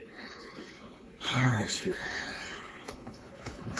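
A man's single short spoken word over quiet room tone, with a faint click a little after the word.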